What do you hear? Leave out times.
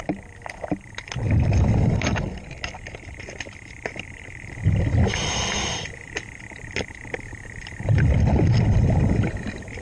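A diver breathing through a regulator underwater.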